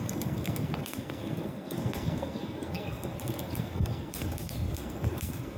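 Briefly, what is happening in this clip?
Wood campfire burning, crackling with many sharp pops over a steady low rushing of the flames.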